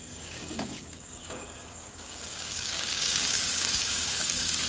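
Floured possum pieces dropped into hot bacon grease in a cast-iron skillet, the grease starting to sizzle and crackle about two and a half seconds in and going on steadily.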